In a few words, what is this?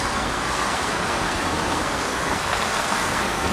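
car horn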